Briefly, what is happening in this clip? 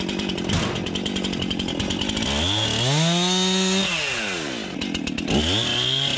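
Two-stroke chainsaw cutting branches to length, revving up and dropping back again and again, its pitch rising and falling with each cut.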